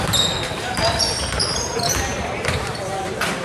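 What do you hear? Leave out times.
A basketball dribbled and bouncing on a gym's hardwood floor during play, mixed with players' and spectators' voices in the echoing hall.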